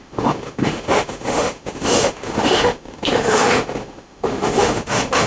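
Sloyd knife shaving silver birch, a string of faint short cutting strokes at roughly two a second.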